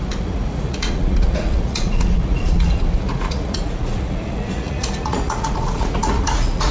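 Irregular metallic clicks and clinks of a hand tool working the cover screws of a manual guillotine paper cutter, a few of them ringing briefly near the end.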